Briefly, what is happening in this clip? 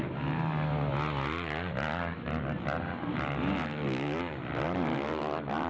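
Several MX1 motocross bikes' engines revving over one another on the track, their pitch rising and falling again and again as the riders work the throttle.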